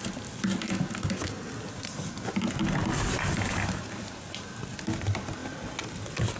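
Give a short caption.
Kittens scrambling over a carpeted cat tower: irregular quick taps, scratches and soft thumps of paws and claws on the carpet and sisal posts, busier at times.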